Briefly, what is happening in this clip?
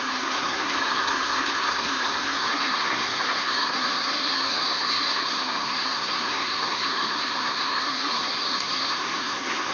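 Stainless-steel scourer weaving machine running: a steady, fast mechanical clatter of rapid ticks from its rotating circular head.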